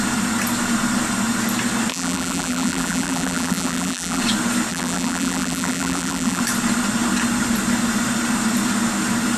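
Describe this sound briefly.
A few light metallic clicks and taps as small clock parts are fitted onto the geared shaft of the clock's metal motor plate, over a steady low hum.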